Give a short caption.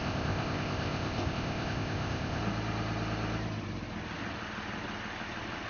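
Freightliner M2 106 porta-potty pump truck running steadily, its Cummins B6.7 diesel engine and vacuum pump making a steady hum.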